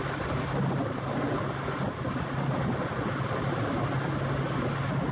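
Pontoon boat's motor running steadily under way, a constant low hum, with a steady rush of water and wind noise over it.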